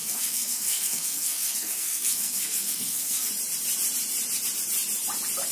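Steady high-pitched hiss with faint crackling from an open wood cooking fire, with a brief voice at the start and a few faint words near the end.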